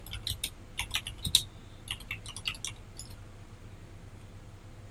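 Typing on a computer keyboard: a quick run of key clicks that stops about three seconds in, with one heavier keystroke about halfway through the run.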